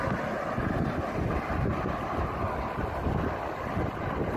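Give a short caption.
Wind buffeting the microphone and road noise while travelling along the road.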